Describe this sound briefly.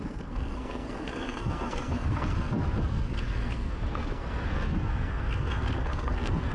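Wind buffeting the camera microphone and knobby tyres rolling over the dirt trail as a mountain bike descends at speed, with a few scattered clicks and rattles.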